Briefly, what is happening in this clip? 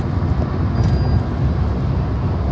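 Steady road and engine noise heard inside a car's cabin at highway speed, around 130 km/h in sixth gear.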